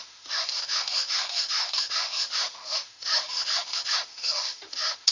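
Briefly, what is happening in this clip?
A spoon scraping and stirring semolina around a pan in rapid, continuous strokes while the semolina is dry-roasted for halwa until it changes colour.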